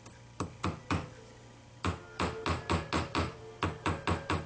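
Small watchmaker's hammer tapping the end of a metal pin on a steel beak anvil, peening it cold to spread a rivet head. A few light taps come first, then, from about two seconds in, a steady run of sharp taps at about four a second.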